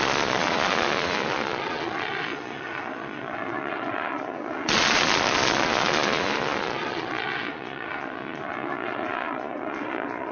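Two Pechora-2M surface-to-air missile launches about five seconds apart: each starts with a sudden loud blast, followed by the rocket motor's roar fading as the missile climbs away.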